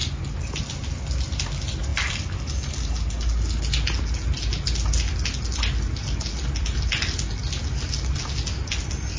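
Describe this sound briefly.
Light rain falling.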